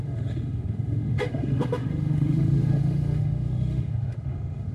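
Street traffic: a motor vehicle's engine running close by, swelling to its loudest about one and a half to three and a half seconds in and then easing off.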